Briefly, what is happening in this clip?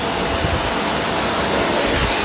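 Canister vacuum cleaner running steadily on a rug, a constant rushing noise with a thin steady hum from the motor.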